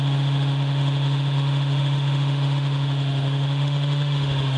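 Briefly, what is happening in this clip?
Engine of a tracked wheel trencher running steadily while its cutting wheel digs a trench.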